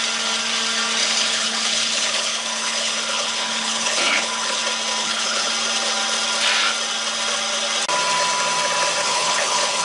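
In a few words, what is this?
power tool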